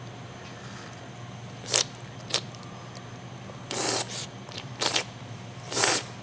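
Olive oil being sipped and slurped: several short slurps as air is sucked in through the teeth to aerate the oil across the mouth, the longest about three and a half seconds in and another about five and a half seconds in.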